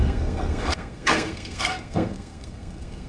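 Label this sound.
spatula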